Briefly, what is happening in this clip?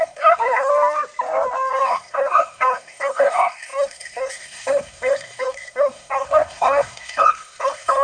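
A pack of beagles baying together, many overlapping voices calling almost without a break.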